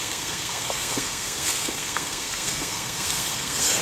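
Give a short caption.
An Esbit solid-fuel tablet burning in a small stove under a pot of water: a quiet, steady hiss with a few short clicks scattered through.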